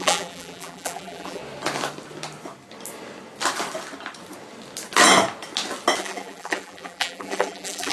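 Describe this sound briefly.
Irregular clicks, clinks and knocks of hard objects being handled while something is worked open.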